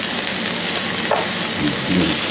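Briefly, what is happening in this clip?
Angus beef steak sizzling on the hot plate of an electric contact grill: a steady frying hiss with small crackles and pops.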